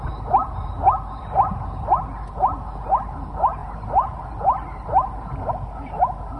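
Zebra barking: a long run of short yelping calls, each rising in pitch, repeated about twice a second, stopping near the end.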